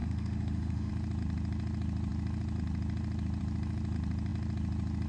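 Motorcycle engine idling loudly and steadily, with an even rapid firing pulse, cutting off suddenly just before the end.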